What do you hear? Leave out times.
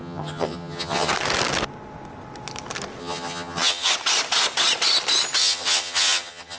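Clear plastic air-column cushioning bags crinkling and rustling as they are handled and inflated, in a run of sharp, crackly bursts, over a low steady machine hum.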